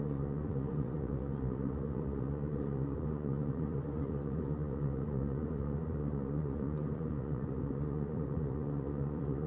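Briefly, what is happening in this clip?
Steady cabin noise inside an Airbus A319-114 on approach: the rush of airflow over the fuselage and the hum of its CFM56 turbofan engines. It is a constant low rush that holds at one level, with no changes in engine power.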